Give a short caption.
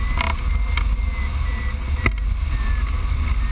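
Wind buffeting the microphone of a hang glider in flight, a loud steady rumble, with a variometer's short high beeps coming and going and stepping up and down in pitch, the sign that the glider is climbing in lift.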